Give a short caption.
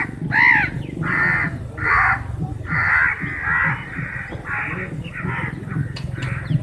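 A flock of crows cawing, many harsh calls repeating and overlapping one another.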